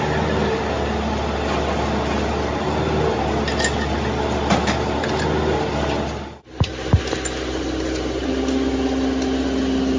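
Metal lathe running, a steady machine hum as its large four-jaw chuck turns a steel drive-shaft tube. About two-thirds through, the sound breaks off abruptly, then come two sharp metallic knocks and a lathe hum again.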